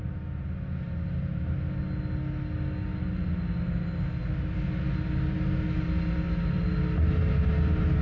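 Dark ambient drone: a low rumble with several steady held tones above it, slowly swelling louder, with a soft low hit about seven seconds in.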